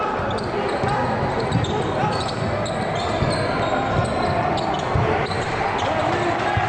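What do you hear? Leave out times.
Game sound from a basketball game in a gym: indistinct voices of players and spectators carrying through the hall, with a basketball bouncing on the hardwood floor.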